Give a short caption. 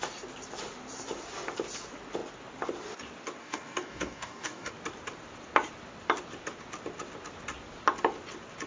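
Kitchen knife chopping fresh green onions and herbs on a wooden cutting board.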